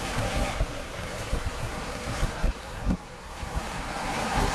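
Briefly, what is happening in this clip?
Race car engine running at speed, heard from inside the cockpit under heavy wind buffeting on the microphone.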